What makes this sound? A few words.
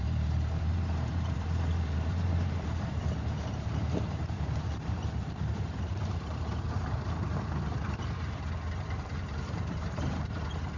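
vehicle engine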